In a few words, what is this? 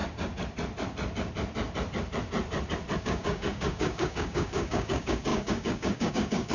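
steam locomotive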